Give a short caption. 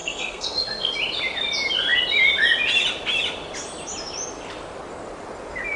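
Several songbirds singing and chirping in bursts of quick high twittering phrases, with short pauses between, over a faint steady hiss.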